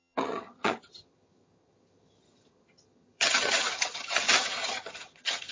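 Baking paper crinkling and frozen breaded eggplant pieces clicking against each other and the metal tray as they are handled. A few sharp knocks come about half a second in, and steady crackling and clicking starts about three and a half seconds in.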